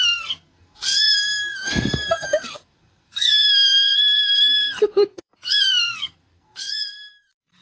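Kitten meowing: five high calls that rise and fall, the second and third drawn out to well over a second, with a couple of short low knocks in between.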